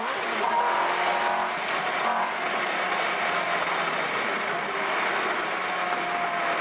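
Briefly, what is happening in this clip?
Ferrari F430's V8 through a Meisterschaft race exhaust, heard from inside the cabin while driving: the revs climb and drop several times through the gears.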